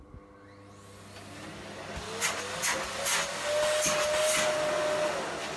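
Hoover Dustmanager canister vacuum cleaner motor starting up, its whine rising in pitch over a couple of seconds and then running steadily. Several sharp rushes of air come through the middle as the hose end is blocked, a test of whether the bin-full indicator comes on. The motor tone drops away shortly before the end.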